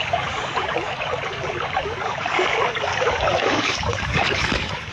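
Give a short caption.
Irrigation water rushing steadily at full flow along an earthen field channel.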